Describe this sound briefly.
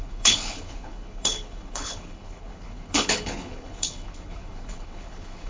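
Metal spatula clinking and scraping against an iron kadai as curry is stirred, in scattered strokes over a faint steady background.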